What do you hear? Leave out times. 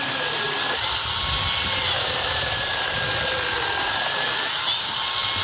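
Battery angle grinder converted into a small chainsaw, cutting tree branches in several short runs, its motor whine sagging in pitch under load.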